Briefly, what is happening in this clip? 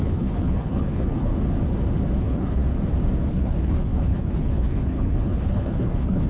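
Scania R580's V8 diesel engine running steadily under way, heard from inside the truck cab, mixed with tyre noise on the snow- and ice-packed road.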